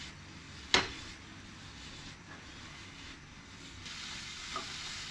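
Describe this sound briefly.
Asparagus and garlic sizzling in a hot nonstick pan as a wooden spatula stirs and flips them, with a few sharp knocks of the spatula against the pan.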